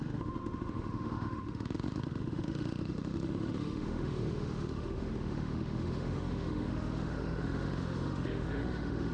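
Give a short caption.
Dirt bike engine running under the rider, steady with a rise and fall in pitch as the throttle changes.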